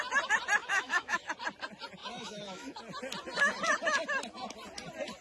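Several people laughing and chattering at once, with louder bursts of laughter now and then.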